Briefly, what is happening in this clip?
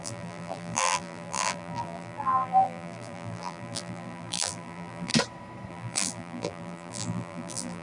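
Hard plastic trading-card holders clicking and clacking against each other and the table as they are handled and set down, with scattered light clicks and a few short scrapes.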